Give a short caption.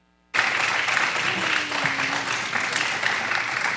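Audience applauding.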